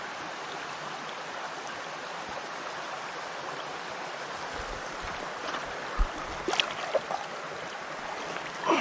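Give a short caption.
Shallow creek running steadily over a stony bed, a constant rushing hiss.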